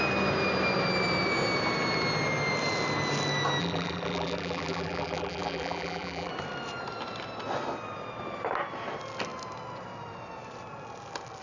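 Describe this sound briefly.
A few handling clicks.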